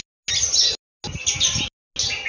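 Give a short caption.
A group of house sparrows chirping busily, many overlapping chirps.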